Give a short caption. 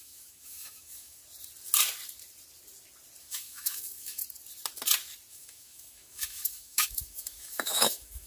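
A bricklayer's trowel scraping and tapping on mortar and bricks in short, irregular strokes.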